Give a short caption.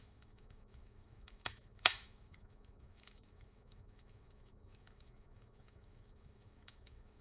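Wood logs burning in an open fireplace, crackling with sharp, irregular pops, a few much louder than the rest, over a faint low rumble.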